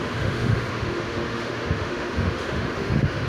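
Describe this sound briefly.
Steady background hiss with irregular low rumbling, like moving air from a fan buffeting the microphone.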